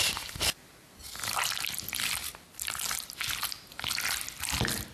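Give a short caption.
Close-up food-prep sounds of raw chicken pieces being seasoned in a glass bowl. First come a few soft clicks of a metal measuring spoon and seasoning being added.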